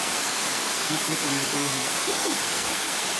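Steady rushing of a shallow river flowing over rocks. There are a few short clicks near the start and a low voice talking faintly about one and a half seconds in.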